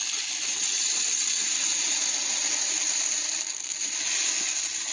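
Grain poured in a steady stream from a cut plastic bottle into a plastic-bottle bird feeder, the seeds pattering against the plastic and each other. It starts suddenly and runs steadily.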